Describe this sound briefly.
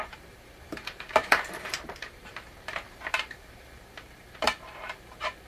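Irregular clicks and clatter of small hard objects, such as test leads, connectors or tools, being handled on a workbench.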